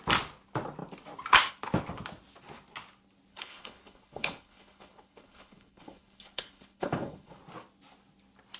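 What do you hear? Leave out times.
Steel locking pliers being pulled off a plastic blister card and set down on a paper-covered table.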